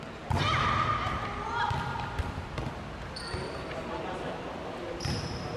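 Volleyball play in a large indoor hall, echoing: a loud hit on the ball about half a second in, then players' shouts and a few more knocks of the ball. Two short, high squeaks of sneakers on the court floor come later.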